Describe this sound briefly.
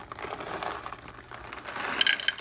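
Whole coffee beans poured from a bag into a clear plastic cup, rattling and clattering densely with the bag crinkling.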